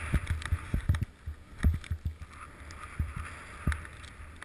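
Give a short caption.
Deep powder snow hissing and swishing under a rider gliding through it, swelling and fading through the turns, with frequent dull thumps from the camera mount.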